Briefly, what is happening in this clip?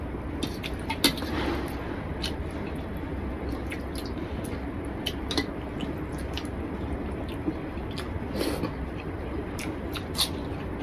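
Eating rice and curry by hand: wet squishing as fingers mix rice on a plate, with chewing and scattered small clicks and smacks over a steady low hum.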